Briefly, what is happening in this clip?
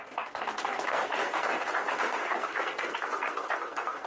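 Audience applauding.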